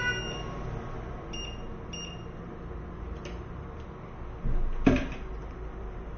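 Wooden spoon stirring a simmering pot of dried-fruit compote, with one loud knock about five seconds in. Two short high beeps come a little after one and two seconds in.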